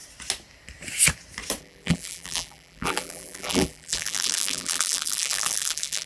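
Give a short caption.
Yu-Gi-Oh! trading cards being handled, with a run of short swishes and flicks as cards slide over one another.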